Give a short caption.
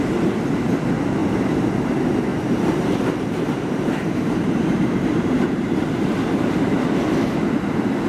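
R68A subway train accelerating out of the station and rolling past.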